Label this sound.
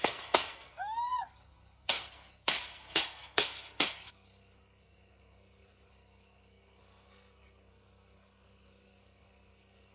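metal sheet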